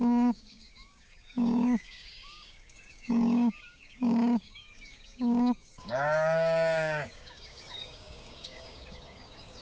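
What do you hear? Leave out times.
A sequence of animal calls.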